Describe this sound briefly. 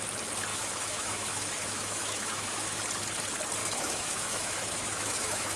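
Water jetting from a pipe outlet and splashing steadily into a pond, with a low steady hum underneath.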